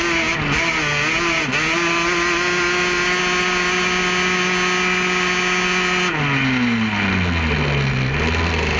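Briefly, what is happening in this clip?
Sport quad (ATV) engine running at low revs.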